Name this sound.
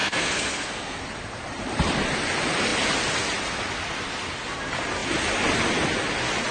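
sea waves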